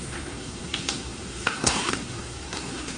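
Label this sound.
book page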